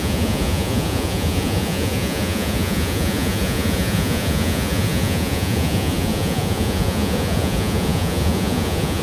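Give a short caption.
Waterfall pouring into a rock plunge pool: a steady, unbroken rushing of water, heaviest in the low end.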